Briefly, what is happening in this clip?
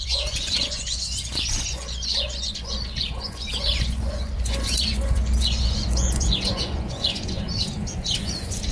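Eurasian siskins twittering with rapid high chirps.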